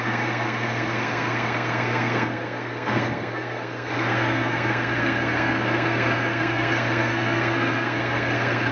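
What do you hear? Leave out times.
Steady low machine hum in a metal shop.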